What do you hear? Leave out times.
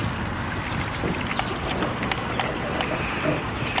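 Steady low rumble of wind on the microphone over open water.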